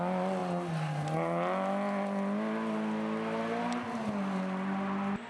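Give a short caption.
Small front-wheel-drive rally cars, a Peugeot 205 and Renault Clios, driven flat out on a stage: engines revving hard, the pitch climbing and dropping through gear changes and lifts for corners, with tyres squealing.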